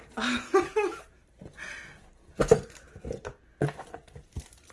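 Crinkle-cut paper shred filler rustling and crackling in a cardboard box as a hand digs through it. It comes as a series of separate crackles and rustles, with a few short pitched sounds in the first second.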